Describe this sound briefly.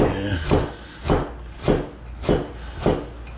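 Kitchen knife slicing vegetables on a cutting board.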